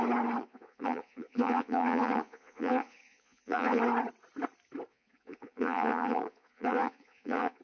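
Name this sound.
dog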